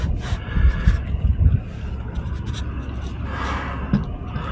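Engine oil running out of a Cat C12 diesel's oil pan in a steady stream and splashing into a catch pan, the drain plug held partly in to slow the flow. Low rumbling thumps come in the first two seconds.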